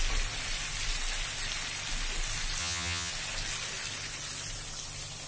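Hot kadai of spiced chicken and potatoes sizzling and spattering as water is poured in partway through. The hiss gradually dies down as the water cools the pan, over a steady low hum.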